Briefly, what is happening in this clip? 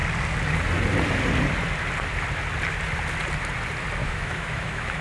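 A 4x4's engine running low and steady as it crawls up a rocky trail, under a steady rushing noise.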